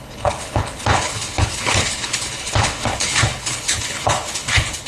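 A spoon stirring rice in a wooden bowl: irregular light knocks and scrapes of the spoon against the bowl, about a dozen in all.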